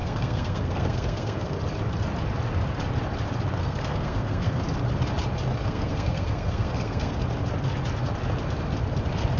Strandweg, Den Haag, Nizozemsko - Wind blowing through the Hague Beach Stadium
Zuid-Holland, Nederland